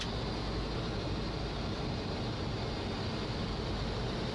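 Steady rush of airflow and engine noise heard on a Boeing 737 flight deck on approach, with the landing gear down and flaps extending. There is a faint click just after the start.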